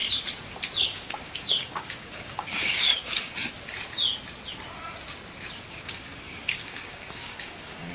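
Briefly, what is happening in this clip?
Chickens clucking and chirping faintly, with many short high falling chirps scattered throughout and a few sharp clicks.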